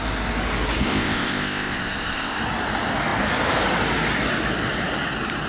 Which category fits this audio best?
Sound effects > Vehicles